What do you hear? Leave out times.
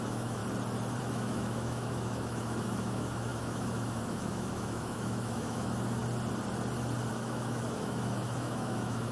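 Airboat's engine and large air propeller running steadily at speed: a loud, even drone with a constant low hum.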